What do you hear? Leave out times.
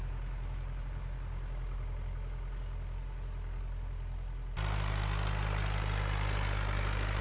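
Tractor engine running steadily and loud.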